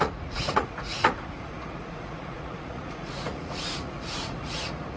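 Bosch cordless drill driving machine screws into metal T-nuts, run in a series of short bursts.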